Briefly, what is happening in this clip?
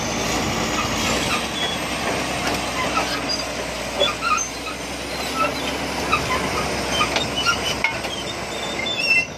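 Komatsu crawler bulldozer running.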